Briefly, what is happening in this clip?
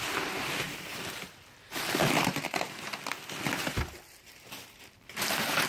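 Plastic bubble wrap crinkling and rustling as it is handled and pulled about inside a cardboard box, in bouts with short pauses.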